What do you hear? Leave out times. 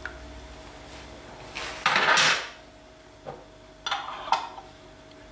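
Metal twist-off lids clinking and scraping on glass jars as they are screwed on loosely, in a few separate bursts with small clicks between them.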